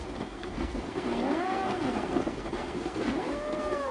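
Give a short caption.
Snowboard sliding over a packed, groomed cat track, with wind on the microphone.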